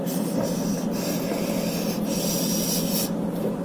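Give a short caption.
A person breathing noisily through the nose around a mouthful of whipped cream.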